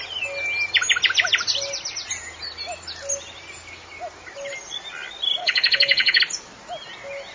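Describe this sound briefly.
Birds chirping and calling.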